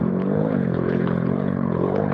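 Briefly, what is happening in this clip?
Motorcycle engine running under load as it climbs a steep dirt track, heard from the rider's seat.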